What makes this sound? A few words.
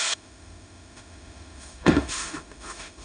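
rotary tool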